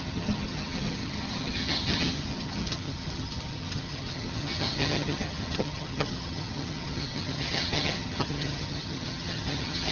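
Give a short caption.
Passenger train running along the line, heard from aboard.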